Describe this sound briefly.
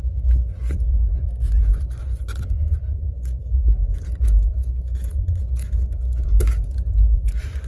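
Cracked iPad glass digitizer being pried and peeled off the tablet's frame by gloved hands: repeated scraping, crackling and adhesive tearing with small clicks, over a low steady rumble.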